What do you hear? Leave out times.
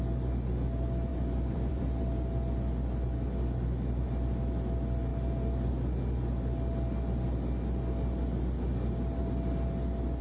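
Steady airliner cabin drone: engine and air-conditioning noise, a constant low rumble with a faint steady hum.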